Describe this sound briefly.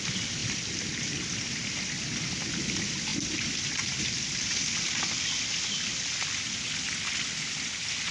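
Steady rain falling on wet ground and foliage, with scattered sharper drop ticks.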